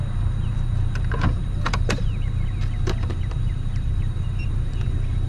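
A vehicle engine idling with a steady low hum, with a few sharp clicks and knocks between about one and three seconds in as gear is handled in the boat.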